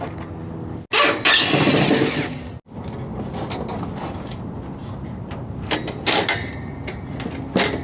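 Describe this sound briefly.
Cordless drill running in short spurts, its motor whine starting and stopping, as screws are backed out of a truck's cowl panel. Between the runs come a dozen or so sharp knocks and rattles of metal and plastic as the panel is worked loose.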